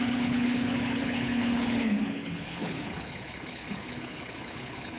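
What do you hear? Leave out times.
Mack R-model roll-off truck's diesel engine running at raised revs to work the hydraulic hoist, with a strong steady tone.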